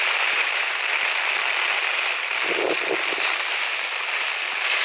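Heavy rain falling on a flooded street, a steady hiss with scattered faint drop ticks. A brief low sound about three seconds in.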